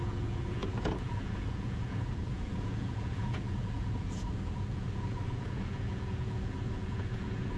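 Steady low rumble of air rushing past a glider's cockpit on a low final approach, with a steady thin tone running through it and a single click about a second in.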